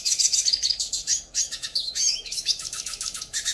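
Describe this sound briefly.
Yellow-faced siskin singing: long runs of fast, high twittering and trills, broken by a few short pauses.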